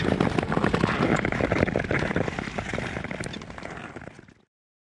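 Nordic touring skate blades scraping over rough natural ice: a dense crackle of small clicks over a steady rush, fading out about four seconds in and ending abruptly.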